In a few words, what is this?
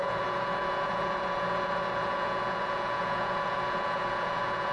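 lathe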